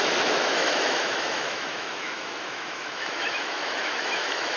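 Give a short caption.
Ocean waves breaking and washing onto the shore.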